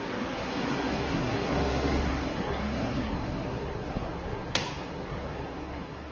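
Steady rushing air noise of pedestal fans, swelling with a low rumble about one and a half seconds in, then fading. A single sharp click about four and a half seconds in.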